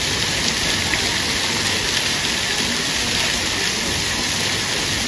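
Steady hiss of falling and splashing water.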